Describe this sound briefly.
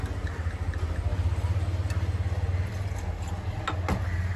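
A steady low engine hum, like a motor vehicle idling close by, runs under everything.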